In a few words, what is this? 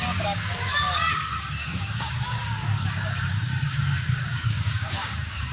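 children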